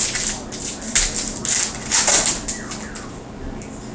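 Foil trading-card pack wrapper crinkling and tearing as it is opened by hand, in several short rustling bursts, the loudest about two seconds in.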